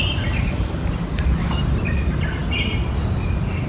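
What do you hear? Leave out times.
Birds chirping in short calls over a steady low background rumble.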